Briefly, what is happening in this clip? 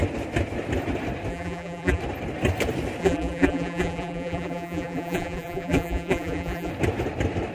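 Small fishing boat's engine running steadily with a rapid, even knocking beat.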